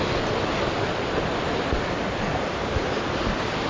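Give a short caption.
The Gray Wolf River flowing: a steady, even rush of water.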